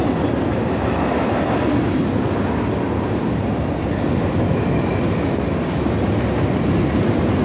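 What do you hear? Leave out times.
Freight train of ballast hopper cars rolling past at close range: a steady rumble of steel wheels on rail, with wheels clicking over the rail joints.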